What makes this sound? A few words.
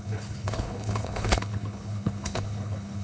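3D printer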